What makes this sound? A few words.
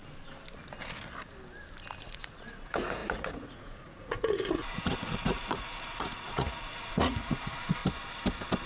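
knife chopping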